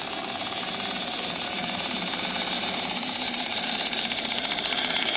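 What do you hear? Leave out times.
Garden-scale model train running on its track: a steady rattle of the small locomotive's drive and the wagons' wheels.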